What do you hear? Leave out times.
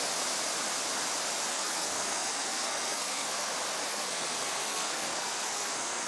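Mountain stream rushing and splashing over boulders in a steady white-water roar.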